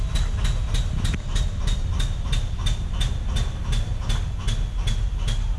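Alsthom diesel locomotive's engine idling with a deep rumble and a sharp metallic tick repeating about four times a second, each tick carrying a brief ringing tone. An abnormal noise of unknown cause, which goes with black exhaust smoke.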